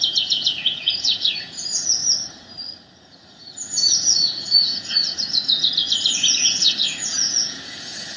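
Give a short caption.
Birdsong: short phrases of quick, high notes that fall in pitch, sung over and over above a faint steady background.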